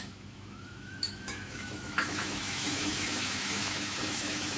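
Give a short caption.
Ground onion-ginger spice paste sizzling in hot oil with fried onions in an aluminium kadai while a spatula stirs and scrapes it around the pan.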